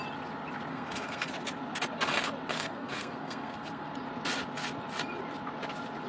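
Steel parts and a welding cable scraping and clinking on a concrete floor in a few short bursts, over a steady background hum.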